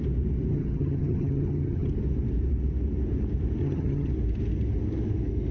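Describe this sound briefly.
Airliner cabin noise during landing.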